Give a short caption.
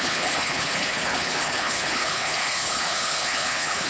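Peterson WPF swing-blade sawmill running: the saw head's engine at working speed and its circular blade cutting along a timber beam, a steady, unbroken noise.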